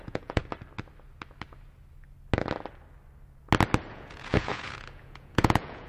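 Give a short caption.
WECO Flying Sparks fireworks battery firing a string of shots.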